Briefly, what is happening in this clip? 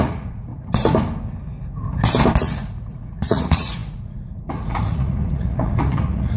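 Gloved punches landing on a round heavy bag in short flurries, about seven in all, each with the boxer's sharp exhales, over a steady low rumble.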